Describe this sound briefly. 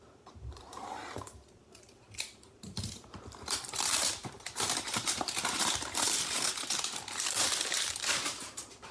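A cardboard trading-card hanger box being opened and handled.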